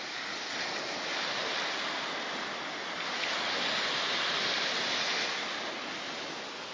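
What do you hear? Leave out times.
Small waves breaking and washing up a sandy beach.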